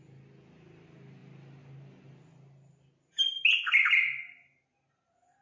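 Yellow-vented bulbul (trucukan) giving one short, loud burst of chattering calls about three seconds in, lasting about a second. Before it, a faint low hum.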